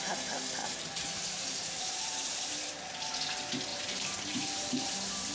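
Hot-air popcorn popper (Presto PopLite) running: its fan blowing hot air in a steady rush with a faint hum.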